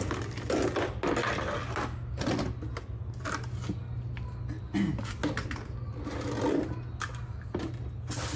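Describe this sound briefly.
Plastic cat litter trays being handled on paving stones.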